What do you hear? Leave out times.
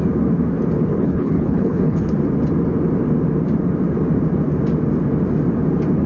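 Steady cabin noise of a jet airliner in cruise: the even rush of engines and airflow heard from inside the cabin, deep and unbroken.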